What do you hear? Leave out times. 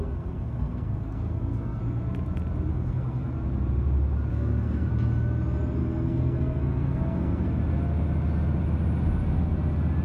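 Matsuura Railway MR-600 series diesel railcar running, heard from inside the car: the engine and running noise grow louder with a whine rising in pitch as it gathers speed.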